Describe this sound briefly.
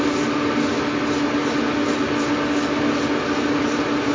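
Steady hum of a fan with one constant low tone, unchanging throughout. Faint short scrapes of a straight razor on stubble come and go over it.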